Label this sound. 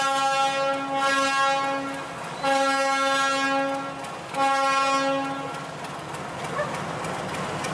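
train horn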